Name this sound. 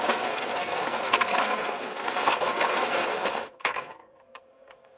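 ice dispenser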